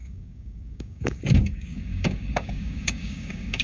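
A car door shutting with a heavy thump about one and a half seconds in, followed by a few light clicks and knocks.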